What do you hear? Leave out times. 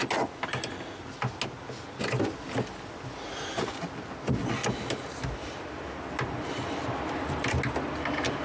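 Metal spanner clicking and clinking on a car battery's terminal bolt and clamp as the connection is worked.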